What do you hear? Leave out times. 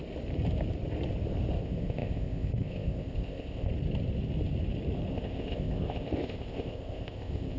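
Mountain bike rolling fast down a dry dirt singletrack, heard from a helmet camera.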